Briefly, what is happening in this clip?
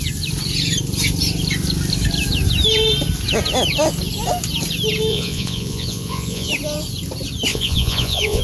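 Chickens clucking, with many short, high calls that fall in pitch, repeated throughout.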